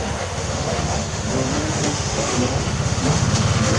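A motor running with a low, fast, evenly pulsing hum, getting a little louder over the last second.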